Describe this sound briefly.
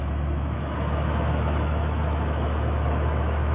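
Heavy diesel tank truck's engine running with a deep, steady drone and hissing road noise as it passes close and pulls away.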